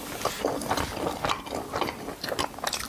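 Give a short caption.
Close-miked chewing of crispy fried cheese balls: a steady run of wet chewing with many small, irregular crackling crunches from the fried crust.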